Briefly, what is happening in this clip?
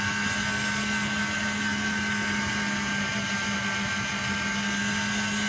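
Countertop electric blender running at a steady speed with a constant motor hum, blending banana and milk into a frothy shake.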